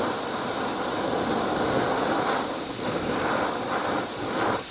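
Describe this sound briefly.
Oxy-fuel torch flame hissing steadily as it heats the tapered horn of a forged steel ram's head so it can be twisted.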